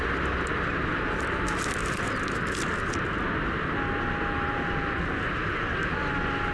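Steady outdoor background hiss from an open field recording, with two faint held whistle-like tones, about four and six seconds in, each lasting around a second.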